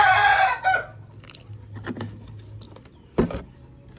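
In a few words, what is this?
rooster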